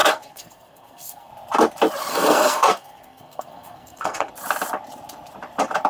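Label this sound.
power tool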